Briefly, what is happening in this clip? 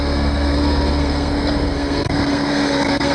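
Johnson 90 hp outboard motor running steadily at cruising speed, a constant drone over the rush of water and wind.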